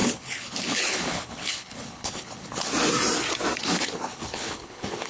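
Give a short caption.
Cardboard boxes being handled and shifted into place.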